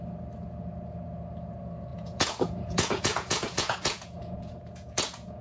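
ASG Cobray Ingram M11 CO2 BB air pistol firing semi-automatically: a quick string of about eight sharp shots starting about two seconds in, then one more shot about a second later.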